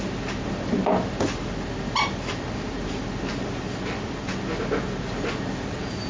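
Pencil drawing on paper, with a sharp knock about a second in, the loudest sound, and a short high-pitched squeak about a second later.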